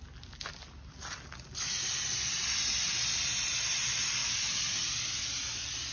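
Air hissing out through the valve of an Eicher 242 tractor's Goodyear rear tyre as it is deflated, starting suddenly about one and a half seconds in after a few light clicks at the valve and slowly easing off.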